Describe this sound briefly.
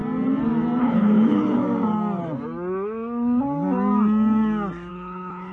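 A herd of cattle mooing, several cows calling at once in long, overlapping moos that rise and fall in pitch.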